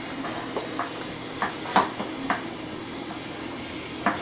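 Beaten eggs sizzling softly in a frying pan while a utensil stirs and scrapes through them, with a few sharp clicks of the utensil against the pan, the loudest about two seconds in.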